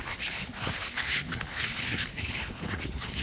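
Steel hand trowel scraping over a wet concrete overlay in repeated short strokes, about one stroke every half second or so, with low wind rumble on the microphone.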